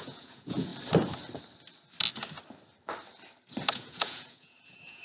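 Handling noise from a handheld camera being swung about: scattered knocks and rustles, with a short high whine near the end.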